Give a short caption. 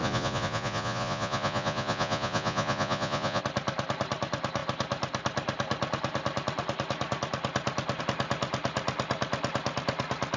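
Lanz Bulldog tractor's single-cylinder hot-bulb two-stroke engine running under load while pulling a plough, a loud, rapid, even popping beat from its exhaust.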